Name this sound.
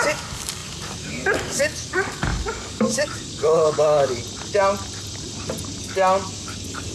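dog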